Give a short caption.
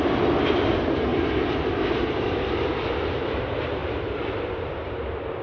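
Qatar Airways Airbus A380 arriving.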